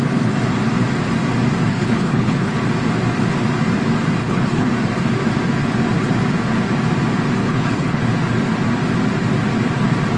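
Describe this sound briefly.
Bottle gourd frying in a wok on a gas stove.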